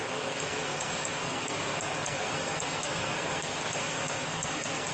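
Light, irregular clicking, a few clicks a second, from computer input while painting in the software, over a faint steady hiss.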